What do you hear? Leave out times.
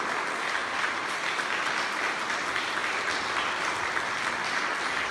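A string orchestra's last chord fades away.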